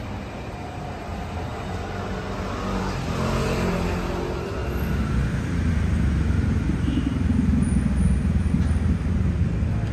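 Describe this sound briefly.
Street traffic: vehicles passing with a low engine rumble.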